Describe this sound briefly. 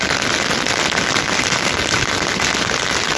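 Heavy rain falling steadily, a dense patter of drops on wet concrete and the water in an irrigation canal.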